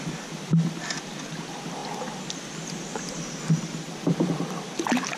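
Knocks and handling sounds on a plastic kayak as a small bass is reeled in and lifted aboard on a drop-shot rig: one sharp knock about half a second in, then a few lighter knocks and rattles near the end.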